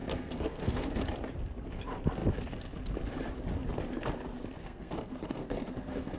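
Mountain bike ridden over rough, chunky trail: continuous tyre noise with frequent knocks and rattles from the bike as it goes over the bumps.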